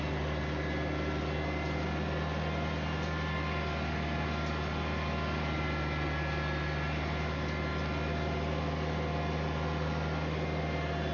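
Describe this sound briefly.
Kubota 2150 compact diesel tractor running steadily at working speed with a Land Pride rotary brush cutter engaged, mowing grass and brush. A steady drone with a few faint ticks.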